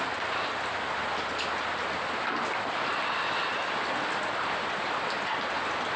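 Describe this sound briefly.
Steady rain falling.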